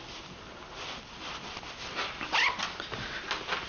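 A zipper on a Sitka Fanatic fleece hunting bib being worked: one short rasp with a rising pitch about two and a half seconds in, amid faint handling of the fabric.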